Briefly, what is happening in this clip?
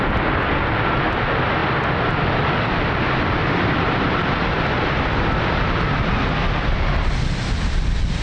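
Jet airliner engines running loudly as the aircraft comes in to land, with a faint whine slowly dropping in pitch.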